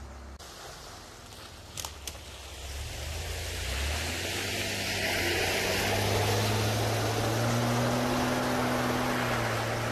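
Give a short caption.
Nissan truck engine revving and easing off as it drives through mud puddles, with a steady rush of water and mud spraying.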